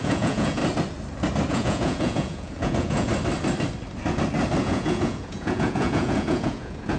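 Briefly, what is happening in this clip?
Loaded coal hopper cars of a freight train rolling past, their steel wheels clattering loudly over the track.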